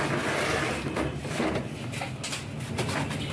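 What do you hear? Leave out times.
Glass bottles rattling and clinking in plastic drink crates as they are carried and set down, with several sharp knocks of crates and bottles.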